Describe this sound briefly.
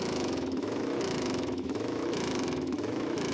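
Classic racing motorcycle engine running on a paddock stand, the revs rising and falling as it is blipped.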